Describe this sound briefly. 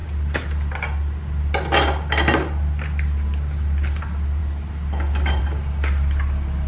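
Steel clutch plates and friction discs clinking and scraping against one another as they are handled and stacked one at a time into a 47RE transmission's direct clutch drum, in scattered clusters of light metallic clinks over a steady low hum.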